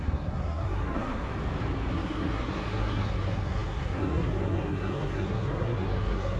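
Road traffic with vehicle engines running and a steady low rumble; about four seconds in, a steady pitched engine hum joins.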